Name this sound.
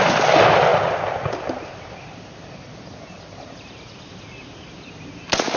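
gunshot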